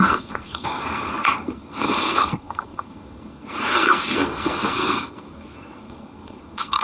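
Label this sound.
breathing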